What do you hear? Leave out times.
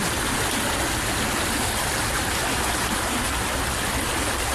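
Fast-flowing river water, a steady, even rush with no breaks.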